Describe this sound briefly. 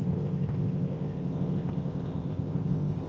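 Volkswagen Beetle's air-cooled flat-four engine running steadily as the car drives, a low, even engine note.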